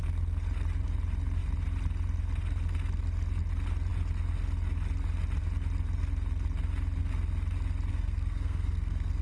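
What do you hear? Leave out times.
Harley-Davidson Road Glide Custom's V-twin engine running steadily at highway cruising speed, under a constant wind rumble on the bike-mounted microphone.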